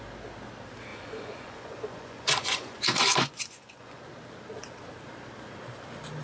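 Hands handling small hobby tools and parts on a workbench: two short scuffs about two and a half and three seconds in, the second louder, over low room noise.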